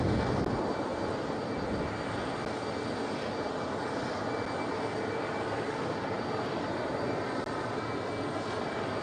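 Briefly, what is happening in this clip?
Steady jet turbine noise from the parked Antonov An-124 cargo plane.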